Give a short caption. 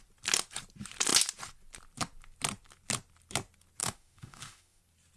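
Hands pressing, folding and pulling apart a thick pink slime, giving a dense run of irregular sharp crackles and pops, some drawn out into tearing sounds.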